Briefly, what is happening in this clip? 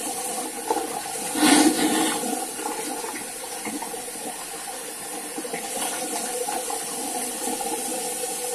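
Tap water running steadily into a bathroom sink, with a few louder splashes as a face is rinsed with water after a razor shave.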